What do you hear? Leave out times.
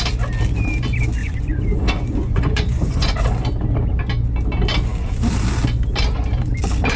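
Jute twine being pulled tight and tied around a load of small cloth sacks on a toy trailer: irregular clicks and scrapes of handling, over a steady low hum.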